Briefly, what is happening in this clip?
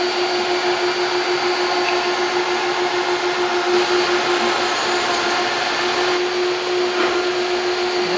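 Shapeoko CNC router milling an aluminium plate with a single-flute end mill: the router motor gives a steady high whine, over the continuous hiss of a vacuum hose nozzle sucking up the chips at the cutter.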